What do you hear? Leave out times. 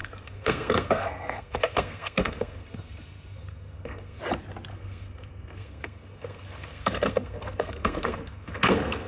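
Hard plastic parts of a children's ride-on toy car being handled and fitted: a long, irregular run of clicks and knocks.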